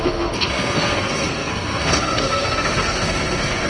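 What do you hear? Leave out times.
Electric motor and gear whine of a 1/10-scale RC Jeep Rubicon crawler (YK4102 Pro) driving off-road, the pitch rising and falling with the throttle, over a steady hiss.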